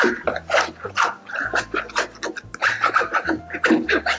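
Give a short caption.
Sticky, high-hydration bread dough being worked by hand and with a plastic bench scraper on a silicone mat.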